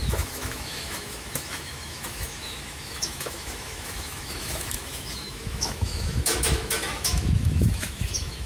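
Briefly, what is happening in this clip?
Small songbirds chirping in short, scattered calls.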